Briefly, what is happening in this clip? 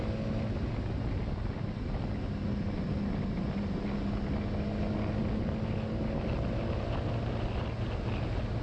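Motorcycle engine running at a steady cruise under wind and road noise.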